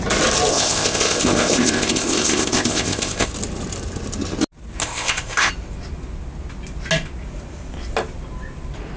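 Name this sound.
pouring water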